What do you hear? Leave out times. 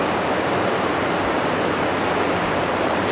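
A steady rushing noise with no speech, broken by a few faint sharp clicks.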